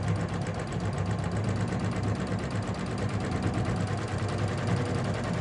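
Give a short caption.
Osaka computerized multi-needle embroidery machine running, its needle stitching a design into fabric with a rapid, even, steady clatter.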